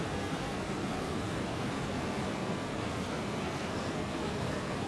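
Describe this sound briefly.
Whitewater rapids of a rocky stream rushing steadily and loudly.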